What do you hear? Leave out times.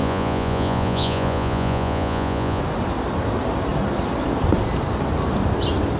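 Birds calling.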